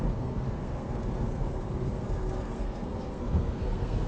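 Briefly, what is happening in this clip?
Steady low rumble of road and engine noise inside the cabin of a moving Toyota Isis 2.0 minivan.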